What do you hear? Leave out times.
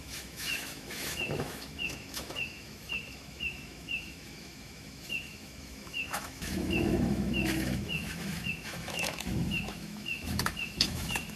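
Night-time chirping.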